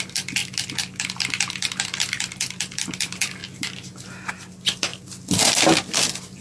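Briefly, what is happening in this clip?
A stir stick clicking and scraping rapidly against the sides of a plastic cup as resin is mixed.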